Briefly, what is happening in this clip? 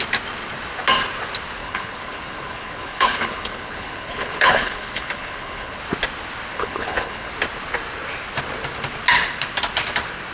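Ratchet wrench clicking in short, irregular bursts as bolts on a tractor engine are snugged up by hand.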